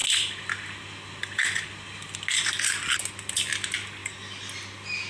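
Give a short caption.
Two eggs cracked one after the other against the edge of a bowl: sharp knocks of shell on the rim and the crunch of the shells breaking open.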